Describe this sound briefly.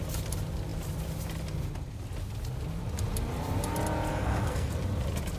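Toyota Tundra pickup's engine running under throttle, heard from inside the cab as a heavy low rumble with clicks and rattles over rough ground.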